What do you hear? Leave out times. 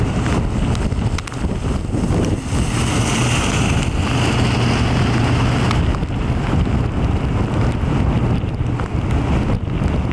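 Wind buffeting the microphone over the steady rush of ocean surf breaking on a sandy beach.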